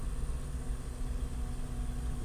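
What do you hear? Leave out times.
Nissan Patrol GU's newly reconditioned ZD30 four-cylinder diesel engine running as the truck drives slowly over a rough dirt track, heard from inside the cab over a low rumble.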